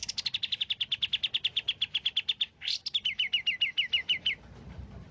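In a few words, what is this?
bulbul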